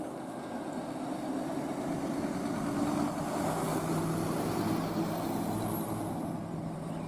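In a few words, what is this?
truck engine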